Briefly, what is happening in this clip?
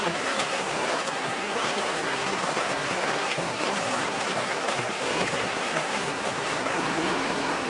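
Fast-flowing shallow stream rushing over rocks: a steady, unbroken rush of water.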